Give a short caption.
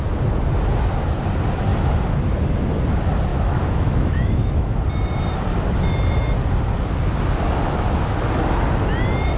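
Wind rushing steadily over the microphone in paraglider flight. A flight variometer beeps in short runs.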